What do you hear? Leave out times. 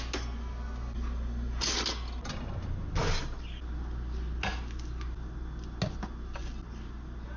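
Dishes and cutlery being handled: scattered clinks and knocks, a dozen or so spread irregularly, over a steady low hum.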